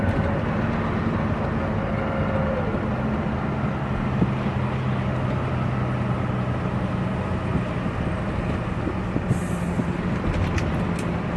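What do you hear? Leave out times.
Heavy truck driving at a steady speed, heard from inside the cab: a steady engine hum over road and tyre noise.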